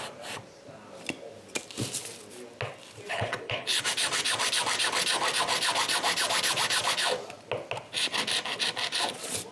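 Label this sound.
file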